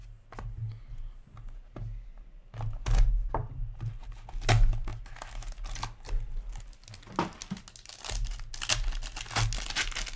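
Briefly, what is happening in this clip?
Hands handling trading cards and plastic card holders: scattered clicks and rustles over a faint low hum.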